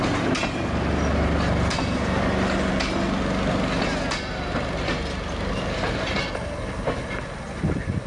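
Passenger carriages of a tourist train rolling slowly past, their wheels clicking irregularly over the rail joints in a clickety-clack that grows a little fainter as the last van draws away.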